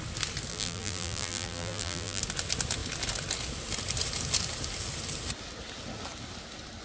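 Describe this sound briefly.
Broth at a hard boil in a large aluminium wok over a wood fire, bubbling, with the burning wood crackling.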